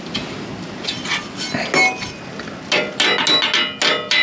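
Hammer tapping on a steel bar laid across a hand truck's springs: a few light metal clinks, then about three seconds in a quick run of ringing metal strikes, about five a second.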